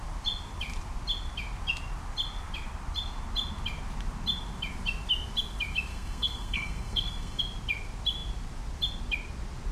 Ichimiyake Yasu-shi, Shiga-ken, Japan - Japanese bush warbler
Japanese bush warbler (uguisu, 鶯), pheasant (kiji, キジ), crow (karasu, カラス), and traffic sounds recorded on a Sunday afternoon with a Sony PCM-M10 recorder and Micbooster Clippy EM172 stereo mics attached to a bicycle handlebar bag.